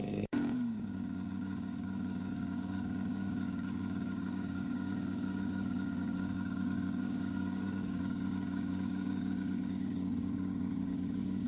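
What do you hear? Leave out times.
Engine of a giant-scale RC model biplane idling steadily on the ground, one even drone.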